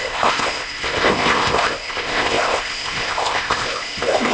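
Water trickling and bubbling in a filled tank, a steady run of small gurgles and plops.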